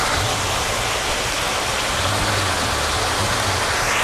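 Clear water flowing steadily along a narrow concrete irrigation channel, a continuous rushing sound that grows a little louder near the end.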